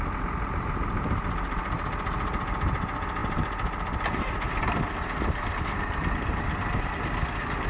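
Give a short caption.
Farm tractors' diesel engines running steadily.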